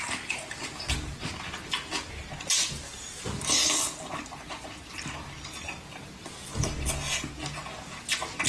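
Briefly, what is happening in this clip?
Eating sounds: chewing, slurping and lip-smacking on rice and boiled chicken in a run of short wet clicks, with chopsticks now and then tapping a porcelain bowl.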